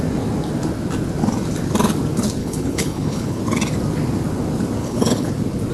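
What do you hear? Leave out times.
Long-tailed macaques in a close group: a steady low rumble with a few short high squeaks.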